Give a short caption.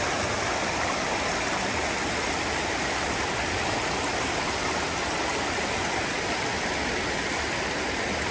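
Steady, even rushing noise that holds a constant level throughout, with no distinct events.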